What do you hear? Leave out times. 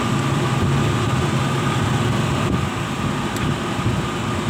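Steady drone of running machinery.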